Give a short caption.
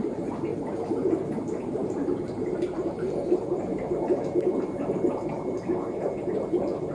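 Steady bubbling and gurgling of aquarium water.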